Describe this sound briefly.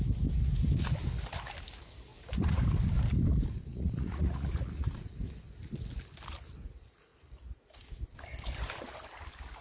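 Water sloshing and splashing around a person wading in shallow water among dry reeds, with scattered crackles of reed stalks being handled.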